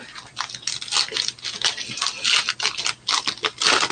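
Foil wrapper of an Upper Deck hockey card pack being torn open by hand: a run of irregular crackles and rips, loudest just before the end, with cards rustling as they are handled.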